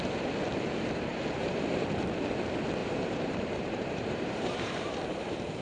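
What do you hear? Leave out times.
Steady wind rush over an action camera's microphone on a road bike moving at speed.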